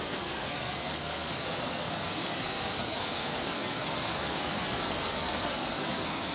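Steady rush of river water spilling over a low stone weir and rapids.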